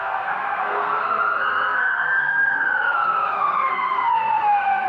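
Emergency vehicle siren on wail, its pitch rising slowly, falling back and starting to rise again near the end, as the vehicle approaches.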